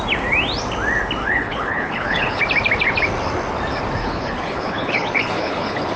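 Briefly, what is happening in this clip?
Birds chirping in short, quick calls over a steady background hiss.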